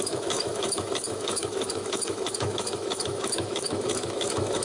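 Domestic sewing machine running steadily on a fine zigzag stitch, couching embroidery threads down onto fabric: a rapid, even ticking of the needle.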